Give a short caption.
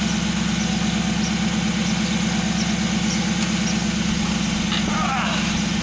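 A Morgan sports car's engine idles steadily.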